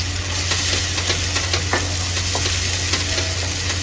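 Tomato and onion paste sizzling in oil in a non-stick kadai while a spatula stirs and scrapes through it, with a few light clicks of the spatula against the pan, over a steady low hum.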